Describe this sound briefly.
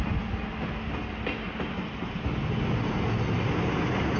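Arriva LINT diesel railcar running along the station track.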